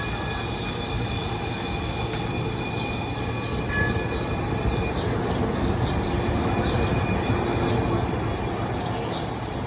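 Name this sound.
streetcar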